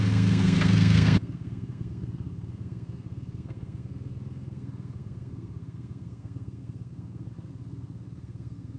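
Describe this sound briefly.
BMW R nineT's air/oil-cooled boxer twin engine running under way at a fairly steady pitch, with wind rush.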